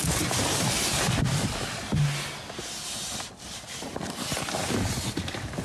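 Footsteps and a couple of sharp knocks, then quieter handling noise after about two seconds. No engine is running.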